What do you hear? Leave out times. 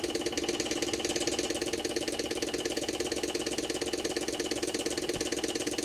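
Small Moriya-type Stirling hot-air engine running steadily on its spirit burner, its crank, flywheels and linkages making a fast, even mechanical beat.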